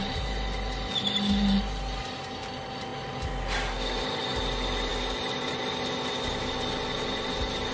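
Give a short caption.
Metal lathe running while a boring bar cuts inside a spinning steel bushing, with a steady high whine from the cut.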